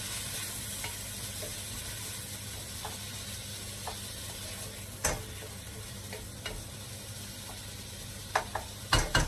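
Chopped tomatoes and browned onions sizzling in a large pot while a wooden spoon stirs and scrapes through them. Near the end comes a quick run of knocks from the spoon against the pot.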